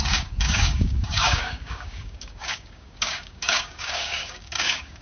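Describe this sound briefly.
Hand trowel scraping and spreading gravelly wet concrete: many short gritty scrapes with stones clinking, in quick irregular succession.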